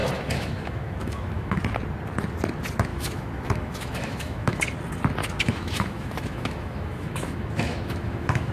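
Basketball bouncing on an outdoor hard court as it is dribbled, a run of sharp, irregular thuds, with one louder impact near the end.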